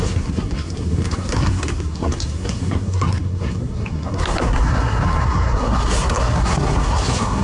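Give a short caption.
Small boat's two-stroke outboard motor running steadily under a run of irregular knocks and clatter.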